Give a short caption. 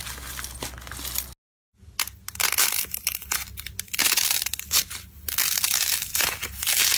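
Hands pressing and breaking up a box of crumbly green slime, a dense crackling.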